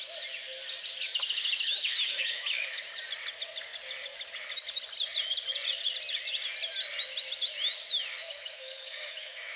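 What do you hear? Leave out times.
Several songbirds singing at once, overlapping chirps and trills that swell and fade in waves.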